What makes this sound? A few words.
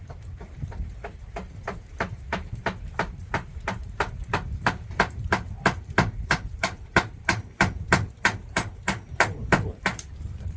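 hammer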